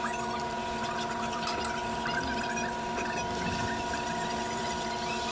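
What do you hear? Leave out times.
Steady electrical hum made of several fixed tones, under faint scratching and small clicks of a circuit board being cleaned of corrosion.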